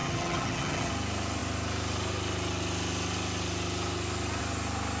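Silent-type 10 kVA three-phase diesel generator running steadily with an even low drone.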